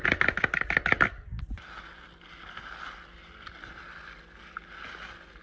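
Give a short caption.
Eggs being beaten quickly in a plastic bowl.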